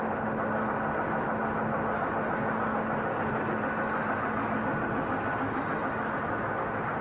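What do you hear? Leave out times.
Animal feed pellet plant machinery running.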